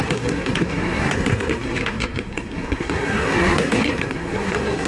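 Aerial firework shells bursting in a rapid, irregular series of sharp bangs and crackles.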